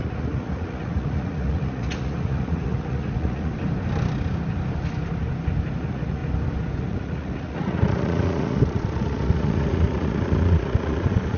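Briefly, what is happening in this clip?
Tour boat's engine running steadily at low speed.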